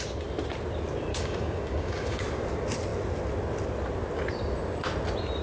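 A few sharp snaps of dry spruce twigs breaking as someone climbs the tree: one loud snap just after the start, two lighter ones within the next second or so, and another loud one about five seconds in. Under them runs a steady low background rumble.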